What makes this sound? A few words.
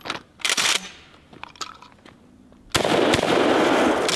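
shotgun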